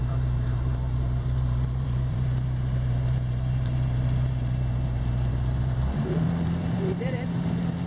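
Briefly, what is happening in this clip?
SportCruiser light aircraft's Rotax 912 engine and propeller running at low taxi power, heard from inside the cabin.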